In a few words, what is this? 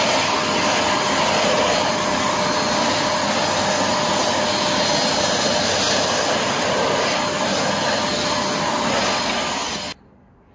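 drill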